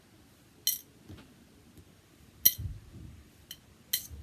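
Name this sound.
fishing tackle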